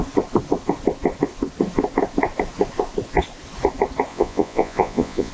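Ballpoint pen scratching across paper in quick, short hatching strokes, about five a second.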